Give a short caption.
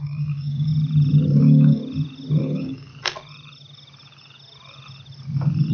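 A chorus of frogs calling steadily in the background.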